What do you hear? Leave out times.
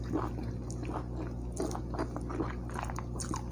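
Close-miked chewing and biting of fried duck, with irregular wet mouth clicks and smacks over a steady low hum.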